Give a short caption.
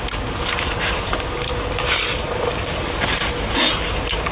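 Scattered small crackles, clicks and scrapes of roasted fish being picked apart by hand over a banana leaf, with a few sharper ticks spread through.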